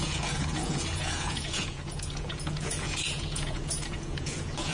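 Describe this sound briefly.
Steel ladle stirring thick milky kheer in a stainless steel pan, with faint scattered clinks of metal on metal, over a steady low hum.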